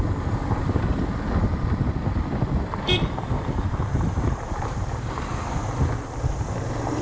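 Motorcycle riding over a rough gravel trail: the engine runs under a dense, choppy low rumble of wind buffeting the microphone. A short high-pitched beep comes about two and a half seconds in.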